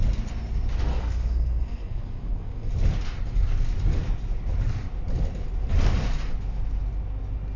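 Interior of a moving MAN double-decker city bus heard from the upper deck: a steady low engine and road rumble, with a low steady hum that stops about one and a half seconds in. Several short rattles and knocks from the bodywork come through along the way.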